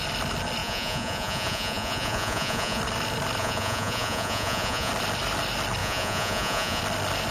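Motorcycle engine running steadily at highway cruising speed, mixed with a steady rush of wind noise.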